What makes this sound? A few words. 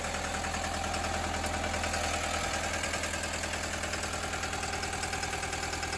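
diesel engine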